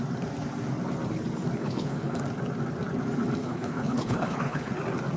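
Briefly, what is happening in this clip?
Small 7 1/4-inch gauge work train getting under way and rolling along the track.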